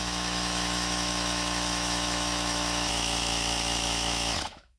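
Portable electric tire inflator's compressor running steadily as it pumps a car tire up to 35 psi, a steady motor hum with a high airy hiss over it. It cuts off about four and a half seconds in.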